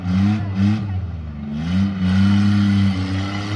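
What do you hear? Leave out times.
Engines of compact demolition-derby cars revving.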